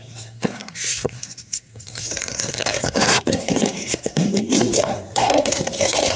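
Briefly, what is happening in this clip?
Plastic packaging being handled and opened by hand.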